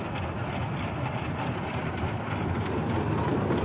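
Children's mini train ride running steadily around its small rail track, a continuous low rumble that grows slightly louder near the end.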